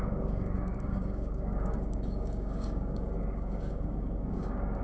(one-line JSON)
{"title": "Spadelsberg, Neuffen, Deutschland - fireplace", "date": "2020-12-04 15:00:00", "description": "Sony PCM-D50, (pseudo) ORTF\nPreparing the fireplace, listen the crackly fire", "latitude": "48.54", "longitude": "9.37", "altitude": "492", "timezone": "Europe/Berlin"}